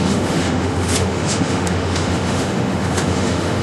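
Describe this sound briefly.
Papers being handled and shuffled at a desk.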